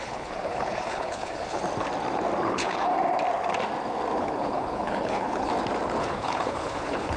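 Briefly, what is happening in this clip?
Skateboard wheels rolling on concrete, with frequent sharp clacks and pops of boards hitting the ground during tricks.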